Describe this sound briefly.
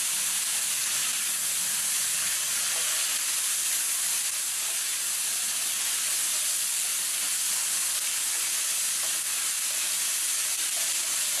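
Sauced yakisoba noodles and vegetables sizzling steadily in a frying pan as they are tossed with chopsticks.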